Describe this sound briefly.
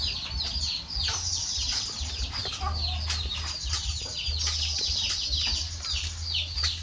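Birds chirping in a fast, unbroken run of high, downward-sliding notes, over a low, uneven rumble.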